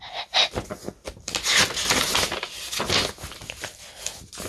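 Paper rustling as a page of a hand-drawn paper booklet is turned and handled, with a sharp crackle about three seconds in.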